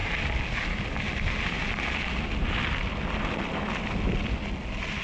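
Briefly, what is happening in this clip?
Wind buffeting the microphone of a moving bicycle rider: a steady rushing noise with a low rumble underneath.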